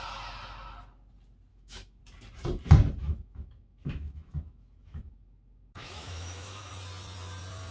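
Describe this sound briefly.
Circular saw with a stainless-steel-cutting blade cutting through the thin stainless steel skin of a walk-in cooler wall, its volume turned down.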